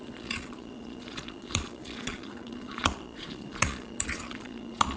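A utensil stirring grated potato into a wet egg and vegetable mixture in a bowl: soft squelching, with four sharp clicks of the utensil against the bowl, the loudest near the end. A faint steady hum runs underneath.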